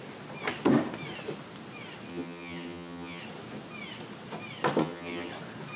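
Birds chirping over and over, short falling chirps about twice a second. A sharp knock about a second in, and fainter knocks near five and six seconds, come from the kayak's tie-down strap and rack being handled.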